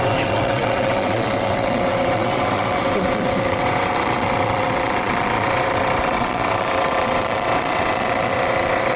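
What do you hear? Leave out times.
Rottler surfacing machine milling a warped aluminium cylinder head flat with a polycrystalline diamond (PCD) cutter, a steady machining whine with several held tones.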